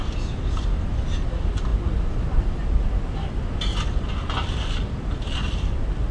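Light clatter of kitchen utensils and pans, scattered faint clicks and a couple of short scraping bursts, over a steady low hum.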